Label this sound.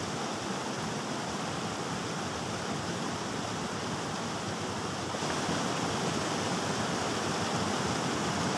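stream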